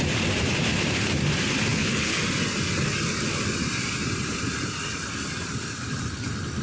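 Rain falling on a river surface, with a deep roll of thunder that is loudest at the start and slowly fades away over several seconds.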